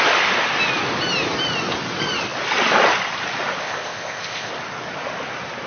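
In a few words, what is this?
ocean surf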